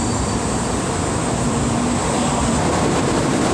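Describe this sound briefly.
N700-series Shinkansen bullet train running along the station platform.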